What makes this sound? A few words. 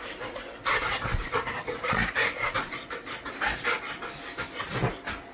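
dog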